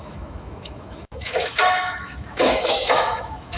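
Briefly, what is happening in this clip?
Irregular metallic clicks, knocks and light clinks as a wooden bench's metal leg frame, its bolts and a ratchet wrench are handled.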